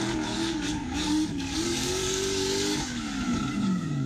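BMW E36's turbocharged V8 held high in the revs while the car drifts sideways, rear tyres scrubbing and skidding on the dusty tarmac. The revs waver under the throttle, then fall away over the last couple of seconds as the car slides past and backs off.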